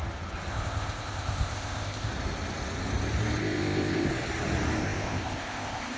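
Cars and pickup trucks driving past over the level crossing. The nearest one goes by loudest from about two and a half to four and a half seconds in, its engine hum audible over a low rumble.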